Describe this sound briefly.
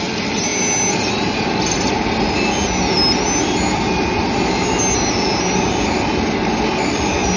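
Tevo Black Widow 3D printer printing: its stepper motors whine, the pitch rising and falling as the print head moves, over the steady hum of the printer's fans.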